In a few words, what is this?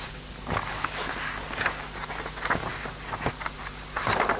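clicks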